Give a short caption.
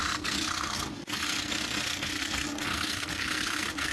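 Wood lathe spinning a coconut palm log while a hand-held turning tool cuts into it.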